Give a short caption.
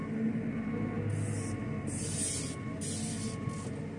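JCB telehandler's engine running and rising and falling in pitch as it works the hydraulics, heard from inside the cab.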